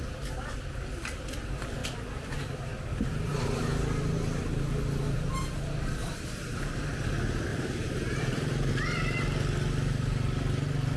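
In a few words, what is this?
engine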